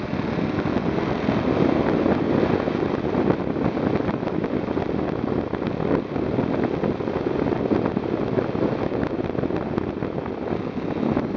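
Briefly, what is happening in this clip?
Wind rushing over the microphone of a moving KTM 990 SMT motorcycle, mixed with the steady run of its V-twin engine, with scattered faint ticks.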